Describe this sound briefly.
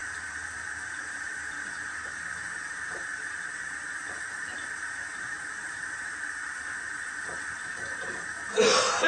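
Kitchen tap running into a stainless-steel sink, first a thin steady stream.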